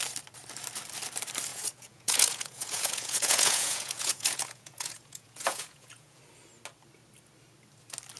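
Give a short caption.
Paper sandwich wrapper crinkling and rustling as the sandwich is handled and unwrapped.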